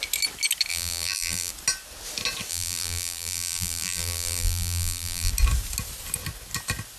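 Scattered small clicks and clinks of metal parts and a valve stem tool being handled against a steel wheel rim while a tire valve stem is replaced, with a low rumble in between.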